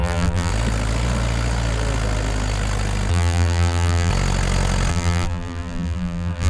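Mahindra 585 DI XP Plus tractor's four-cylinder diesel engine running hard and steady under load as its rear wheels spin in soft sand. A loud rushing hiss lies over it until about five seconds in, then drops away while the engine keeps running.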